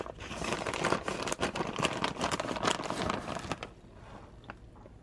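Plastic bag crinkling and rustling in a rapid crackle as shredded Parmesan is shaken out of it; it dies away a little before the end.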